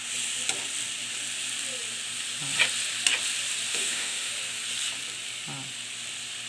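Bean sprouts sizzling as they stir-fry in a frying pan, with a metal spoon scraping and knocking against the pan now and then as they are turned.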